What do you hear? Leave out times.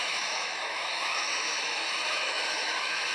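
Several electric 1:10 scale RC touring cars racing on a carpet track.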